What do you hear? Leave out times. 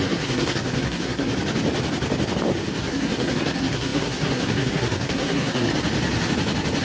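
Steady running noise of a German n-Wagen regional passenger coach under way, with the rumble of wheels on the rails.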